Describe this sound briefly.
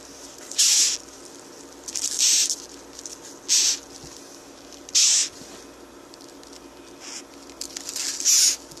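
Ten-lined June beetles hissing: short breathy "ffft" bursts made by rubbing against their wing covers, the alarm sound of a disturbed beetle.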